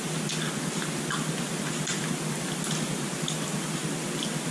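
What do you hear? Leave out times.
A person chewing a mouthful of santol pulp, with scattered soft wet mouth clicks over a steady low hum.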